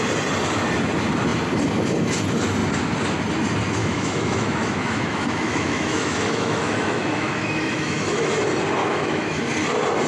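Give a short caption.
Intermodal freight train's container cars rolling past at close range: a continuous rumble and clatter of steel wheels on the rails.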